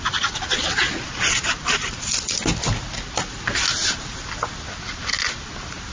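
Cardstock being handled: light rustling and a few soft taps and clicks as a decorated card front is laid onto a folded card base and pressed down flat.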